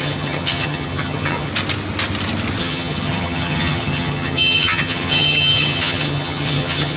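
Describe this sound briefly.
Food frying on a large flat street-stall griddle (tawa), with a steady sizzle over a constant low hum.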